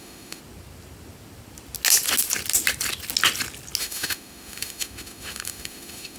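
Glossy slime squeezed and pulled in the hands, giving a dense run of sharp sticky crackles and pops for about two seconds, starting about two seconds in, then a few fainter clicks.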